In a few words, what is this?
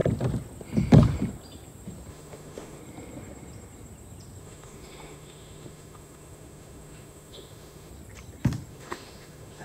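kayak paddle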